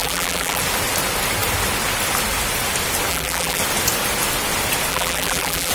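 A heap of live freshwater crabs scrabbling over one another in a plastic basin: a steady, rain-like crackling hiss of many tiny clicks.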